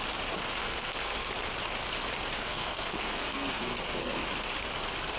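Steady rain falling, an even hiss with many small drop ticks.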